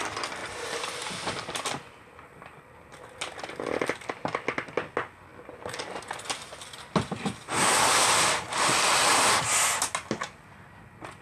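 Small tape measure in use against a picture frame: scattered clicks and taps as the steel blade is set against the mat and frame edge, and two louder rattling bursts about seven and a half to nine and a half seconds in as the blade slides out and back.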